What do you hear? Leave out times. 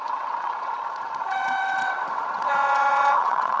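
Bachmann Class 37/4 model locomotive's DCC sound decoder playing a Class 37 diesel engine running, growing louder as the model approaches and passes.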